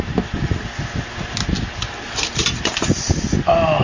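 Metal clamp-lid tobacco tin being unlatched and opened: a few sharp metallic clicks from the wire bail clasp and lid, then a short hiss about three seconds in as the lid comes off.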